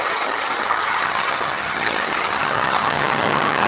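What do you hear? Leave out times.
Skis sliding over packed snow with wind rushing past the microphone, a steady hiss that grows louder as the skier picks up speed.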